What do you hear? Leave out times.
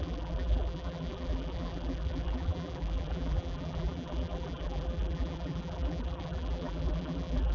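Steady, loud cockpit noise of an Airbus airliner on approach, from airflow and engines, heavy in the low end.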